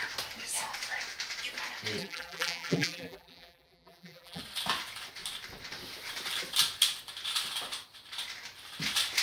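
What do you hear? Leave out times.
Plastic 3x3 speed cubes being turned rapidly by hand.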